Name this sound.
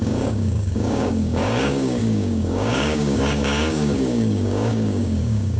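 motorcycle exhaust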